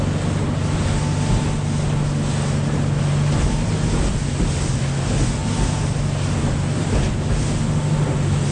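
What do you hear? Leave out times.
200 HP Mercury outboard running steadily under throttle while the deep-V hull runs through chop, with water rushing past and wind buffeting the microphone.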